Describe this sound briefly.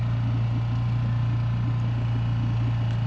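Small Honda four-stroke outboard motor running steadily at slow trolling speed, an even drone with no change in pitch.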